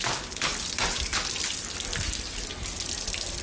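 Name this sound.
water hose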